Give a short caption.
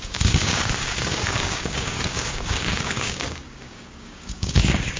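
Blocks of dried, reformed Holi colour powder being crushed: a steady run of crunchy, crackling snaps with powdery crumbling between them.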